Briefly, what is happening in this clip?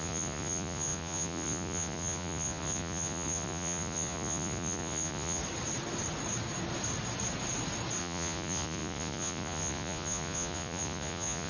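A steady chorus of insects trilling at a high pitch with a fast pulse.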